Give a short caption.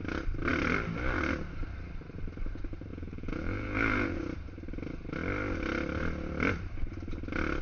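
KTM dirt bike engine.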